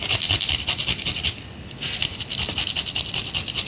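A garlic clove rubbed quickly back and forth on a flat stainless-steel hand grater: a rapid rasping scrape in two runs with a short pause between them.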